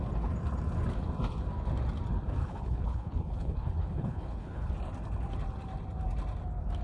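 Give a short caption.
Cabin noise of an Airbus A350-900 on its landing roll, with spoilers raised: a heavy low rumble from the runway and the wing, and a whine that falls steadily in pitch as the aircraft slows. Scattered light rattles and clicks are heard from the cabin.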